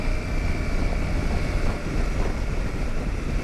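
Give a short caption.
Royal Enfield Super Meteor 650's parallel-twin engine running under way as the bike rides along.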